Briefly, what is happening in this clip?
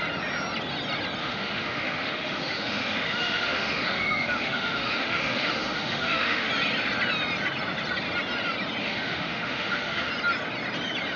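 Pacific Ocean surf washing onto a sandy beach, a steady wash of noise.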